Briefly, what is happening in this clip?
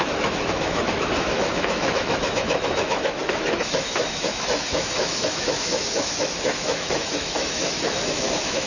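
Train running noise heard from an open carriage window, with wheels on the rails.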